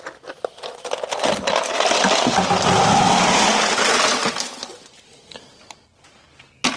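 Ice cubes poured from a plastic ice-maker bin into a plastic bucket: a dense clattering rattle of cubes lasting about three seconds. A single sharp knock comes near the end.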